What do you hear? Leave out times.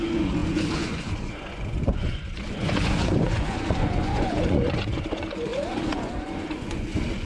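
Santa Cruz Heckler electric mountain bike ridden along a dirt trail: a steady rumble of wind and tyres with knocks from the bumps, over a motor whine that rises and falls in pitch.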